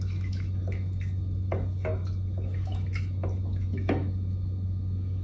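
Stock simmering in a stainless steel saucepan: scattered bubbling plops and light knocks as a wooden spoon moves in the pot, over a steady low hum.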